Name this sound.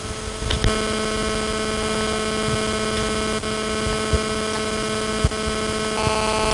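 hum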